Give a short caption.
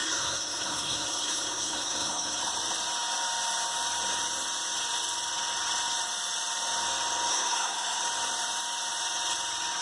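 Cordless drill motor running steadily at speed.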